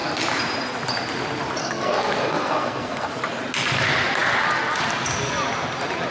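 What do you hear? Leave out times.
Table tennis balls clicking off bats and tables in irregular rallies at several tables, each hit with a short high ping, echoing in a large hall over indistinct voices.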